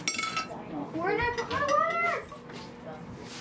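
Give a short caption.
Serving spoons and dishes clinking as food is dished up.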